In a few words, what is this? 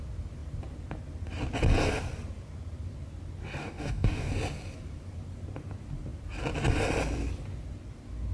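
embroidery thread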